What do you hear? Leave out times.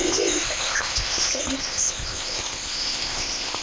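Water jets of a pool splash-play structure spraying in a steady hiss, with water splashing onto a waterproof GoPro housing.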